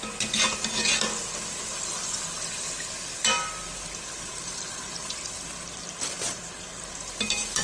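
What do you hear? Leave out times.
Crinkle-cut fries deep-frying in hot oil, a steady sizzle, with several sharp clinks of a metal slotted skimmer scattered through it.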